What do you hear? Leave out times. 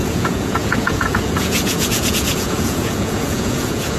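Cooking in a pan: a spatula scraping and clicking against the pan as onions fry.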